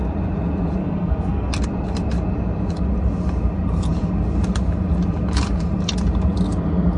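Steady low hum of a Ford F-150 pickup idling, heard from inside the cab, with scattered light clicks and taps of a spoon against a cup.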